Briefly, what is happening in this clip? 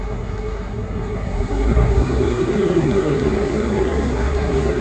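Two coupled Class 170 Turbostar diesel multiple units idling.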